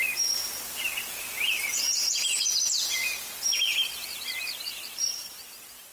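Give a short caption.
Small birds chirping and singing over a faint steady outdoor hiss: many short high calls and whistled notes.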